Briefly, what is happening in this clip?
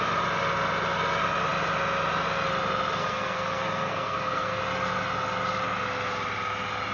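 Diesel farm tractor engine running steadily under heavy load while hauling a fully loaded sugarcane trolley, its pitch wavering slightly.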